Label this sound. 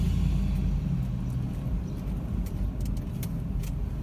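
car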